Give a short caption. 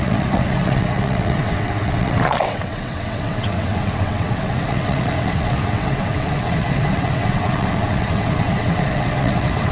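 Dodge Ram 2500 pickup's Hemi V8 running at low speed while it crawls over rocks.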